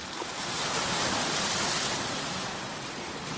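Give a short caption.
Small wind-driven waves lapping and splashing at the shore, with wind.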